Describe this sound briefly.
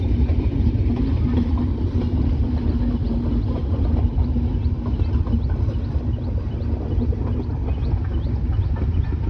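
Intercity passenger train's coaches rolling past at a distance.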